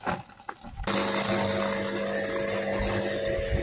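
A few faint clicks, then, about a second in, a steady machine-like hum with hiss starts suddenly and holds at an even level.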